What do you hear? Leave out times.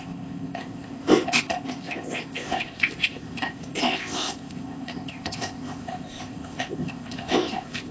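Noodles being slurped and eaten with chopsticks.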